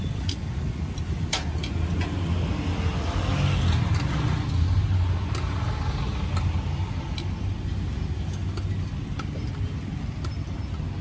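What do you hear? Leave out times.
Steady low rumble of road traffic and engines, with a few faint clicks over it.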